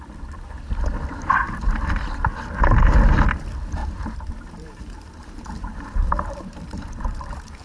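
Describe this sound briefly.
Sailing dinghy under way: water slapping and gurgling against the hull in irregular surges, with wind buffeting the camera microphone and scattered knocks from the boat and rigging.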